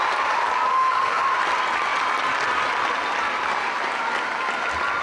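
Audience applauding, slowly growing a little quieter.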